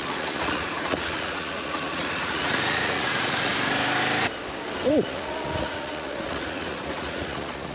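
Honda CB400X parallel-twin motorcycle riding along, its engine running under steady wind rush on the microphone. About halfway through the sound cuts abruptly, and just after it comes a short squeak that rises and falls.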